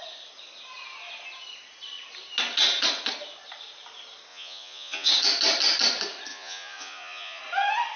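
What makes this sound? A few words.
young animal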